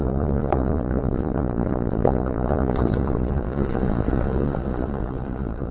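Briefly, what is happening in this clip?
Land Rover Discovery 2 driving slowly along a dirt trail, its engine and tyres making a steady rumble mixed with wind buffeting the body-mounted microphone.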